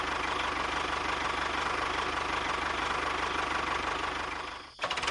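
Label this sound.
tractor engine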